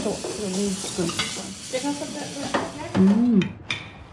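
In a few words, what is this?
frying food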